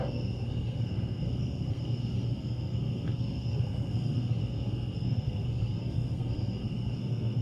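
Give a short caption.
Night insects chirping in a steady chorus, high-pitched and unbroken, over a low steady hum.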